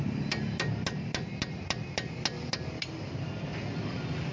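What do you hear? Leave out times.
Hammer tapping a steel punch against the brake caliper's pad retaining pins to drive them out.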